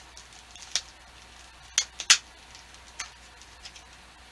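A few short clicks and crinkles of a plastic soft-bait pack being handled, the loudest a little after two seconds in.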